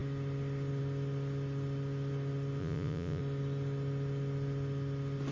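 Steady electrical mains hum, a low drone with a few fainter higher overtones, over a faint hiss.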